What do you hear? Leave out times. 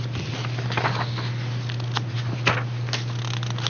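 Soft rustling and scattered light clicks of handling while a scripture passage is looked up, over a steady low hum.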